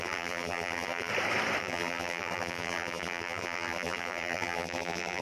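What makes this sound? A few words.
rushing noise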